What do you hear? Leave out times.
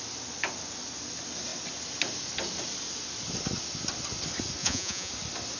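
Steaks sizzling on a hot propane grill, a steady hiss, with metal tongs clicking against the grate or meat several times.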